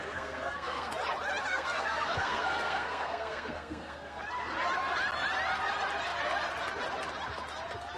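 Sitcom studio audience laughing, many voices together, rising in two swells: one about half a second in and another about four and a half seconds in.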